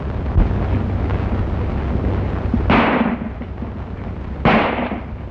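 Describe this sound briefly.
Three gunshots, each with a short echoing tail.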